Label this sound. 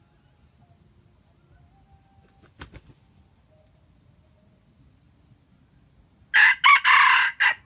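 rooster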